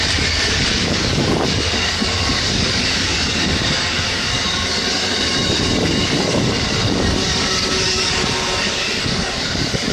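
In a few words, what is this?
passenger train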